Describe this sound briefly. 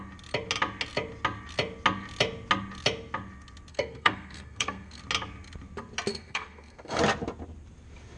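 Socket ratchet clicking in short runs of ticks, turning out the vent plug on a Hydro-Gear ZT-3100 hydrostatic transaxle.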